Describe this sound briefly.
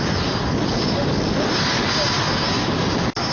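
Military transport helicopter's turbine engines running steadily, a loud continuous rush with a high whine over it, with crowd voices underneath.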